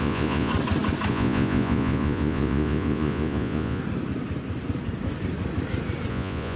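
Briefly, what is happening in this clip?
An engine running steadily, its fast, even firing pulses underlying everything.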